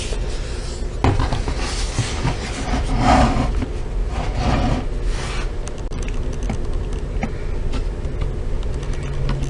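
Rubbing and scraping handling noises from hands working on a laptop, with one sharp click about one and a half seconds in.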